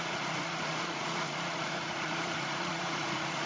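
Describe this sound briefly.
Powerland portable generator's OHV single-cylinder engine running steadily on natural gas, a constant even hum, freshly started with a new E3 spark plug.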